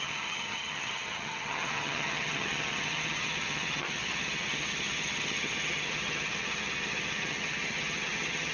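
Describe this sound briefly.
Sawmill bandsaw running steadily while resawing teak offcuts into boards: a continuous loud machine drone and hiss with several steady tones, its sound shifting slightly a few times as wood is fed through the blade.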